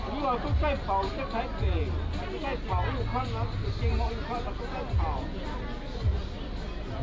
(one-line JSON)
{"title": "金峰鄉正興介達國小, Taitung County - Walking around the school", "date": "2018-04-04 09:13:00", "description": "School and community residents sports competition, Cheer cheers", "latitude": "22.60", "longitude": "121.00", "altitude": "46", "timezone": "Asia/Taipei"}